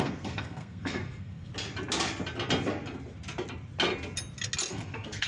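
Irregular metal knocks and rattles of a wire fan guard (screen) being handled and fitted over a generator radiator's fan.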